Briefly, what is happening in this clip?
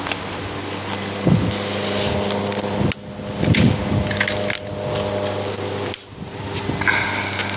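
Fingertip working at the metal ring-pull of a flat tin of fish, giving a scatter of sharp metallic clicks.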